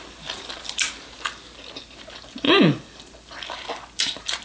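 Close-up eating sounds of a person chewing king crab: scattered wet mouth clicks and smacks. About three seconds in there is one short wordless voice sound that falls in pitch.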